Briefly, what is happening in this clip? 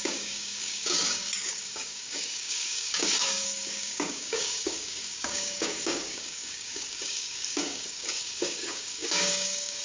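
Minced garlic sizzling in oil in an enamel pot, with a metal spoon scraping and knocking against the pot as it is stirred.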